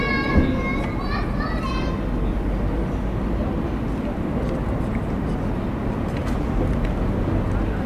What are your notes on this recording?
Devant la gare de Grenoble, jeux d'enfants, les bruits de la ville.